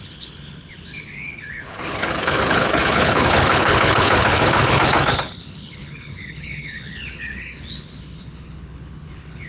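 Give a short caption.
Birds chirping and trilling in quick repeated calls.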